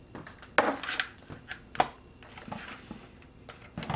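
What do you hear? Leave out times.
Scattered clicks and knocks of hands handling a plastic ice cream maker and its power cord while plugging it in.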